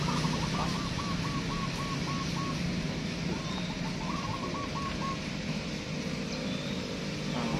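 Caged zebra doves (perkutut) cooing: a long run of quick, evenly spaced notes, then a shorter run about three and a half seconds in, over a steady low rumble.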